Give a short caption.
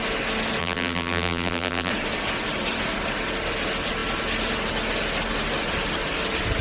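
Cardboard baler line running: a steady mechanical hum with a constant tone.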